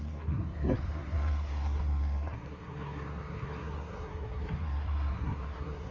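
Road traffic passing close by: car engines humming with tyre noise, swelling and fading twice as cars go past.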